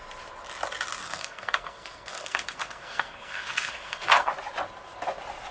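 Diamond painting canvas and its plastic protective film rustling and crinkling as they are handled and lifted, with a sharper crackle about four seconds in.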